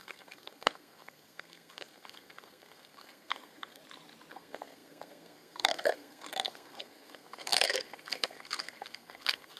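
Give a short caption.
An Appenzell Mountain Dog x Stabijhoun cross chewing a raw rabbit head close up. Irregular wet chewing and crunching of bone.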